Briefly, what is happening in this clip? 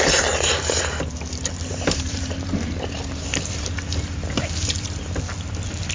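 Eating sounds of people eating rice and curry with their hands from steel plates.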